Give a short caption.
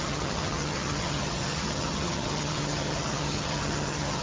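Pressure washer running steadily: the machine's engine-like hum under the hiss of the water jet blasting the wooden deck boards.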